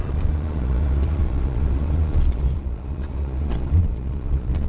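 Taxi car driving along a city road, heard from inside the cabin: a steady low rumble of engine and road noise.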